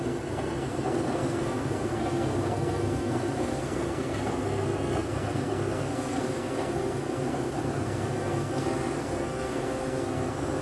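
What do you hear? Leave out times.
Electric meat mincer switched on and running steadily, its motor droning as it grinds spiced chicken through a fine plate. It starts suddenly.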